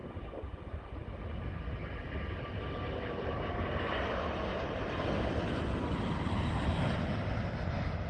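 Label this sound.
jet airliner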